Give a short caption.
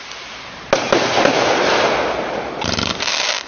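A 500-gram, 42-shot fan-shaped firework cake firing.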